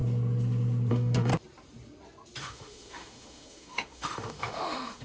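Microwave oven humming steadily, then cutting off abruptly with a click about a second in. After it, stainless steel lunch containers clink and knock as they are set on the glass turntable.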